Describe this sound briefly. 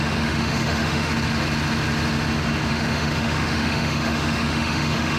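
Diesel engines of heavy machinery running steadily as an excavator tears at a burnt roof.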